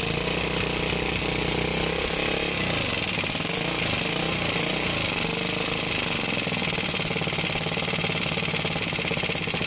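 Rusi Macho 150's air-cooled single-cylinder engine running with its valve cover off, its exposed valve train clattering loudly and rapidly. The engine is far too noisy because no oil is being pumped up to the head; a failed oil pump has damaged the cam gear and cam follower.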